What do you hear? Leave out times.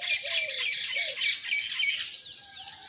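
A chorus of many small birds chirping and calling at once, in a mix of short chirps and whistled notes.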